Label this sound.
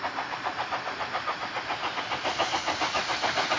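steam locomotive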